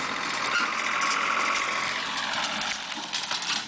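Compact tractor engine running steadily as the tractor drives across rough ground with its front-end loader, with a few small clicks and rattles.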